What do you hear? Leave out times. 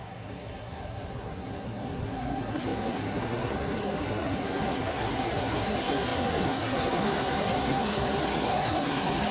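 Two JR Freight Class EF510 electric locomotives running light, coupled together, rolling slowly past.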